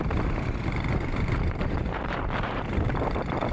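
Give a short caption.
A vehicle engine running at speed over a rough dirt track, with wind buffeting the microphone.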